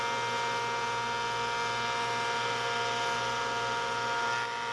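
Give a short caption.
Planer-moulder running steadily with a constant motor hum, its moulding knives milling an elliptical profile along a shutter louver board as it feeds through.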